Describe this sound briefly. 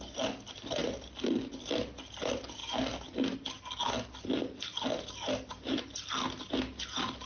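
Close-miked crunching and chewing of hard ice balls bitten in the mouth: many sharp cracks and crunches in quick succession, with brief pauses between bites.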